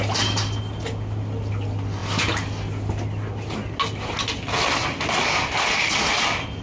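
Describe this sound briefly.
RIDGID K-60 sectional sewer machine running 7/8-inch cable into a clogged areaway drain, with a steady low motor hum.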